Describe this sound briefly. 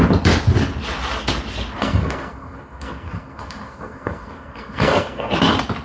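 Indesit IDC8T3 condenser tumble dryer running, its load of laundry tumbling in the drum with irregular thumps and knocks over a faint low hum. The knocks come in clusters.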